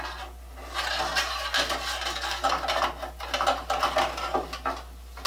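A handsaw being fitted into the jaws of a saw vise: the steel blade scrapes and rattles against the vise for a few seconds, with a few sharp clicks near the end.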